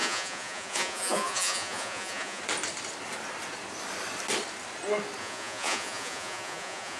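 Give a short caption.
Totem tennis rally.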